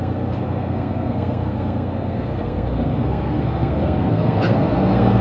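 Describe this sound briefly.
Mercedes-Benz Citaro C2 city bus running, heard from inside the passenger cabin as a steady engine hum.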